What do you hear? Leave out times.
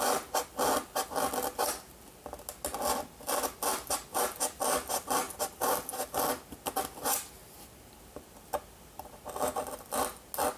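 Hobby knife cutting a slot through paper-faced foam board.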